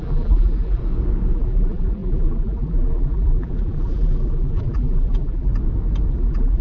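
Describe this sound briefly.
Steady low road and engine rumble of a car driving on a city road.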